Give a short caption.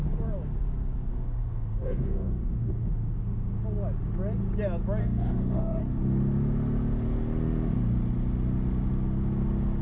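Porsche 718 GTS engine heard from inside the cabin, accelerating hard through the gears: its pitch climbs and drops back at each upshift.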